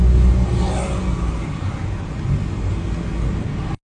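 Car driving, a steady low rumble of engine and road noise heard from inside the cabin. It eases after the first second or so and cuts off suddenly just before the end.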